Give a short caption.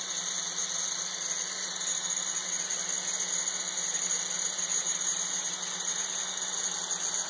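DeWalt angle grinder running steadily at full speed, zip-tied to the cross slide of an Atlas mini lathe, its wheel surface-grinding the face of a hardened steel part turning in the lathe chuck, with the lathe's electric motor running underneath.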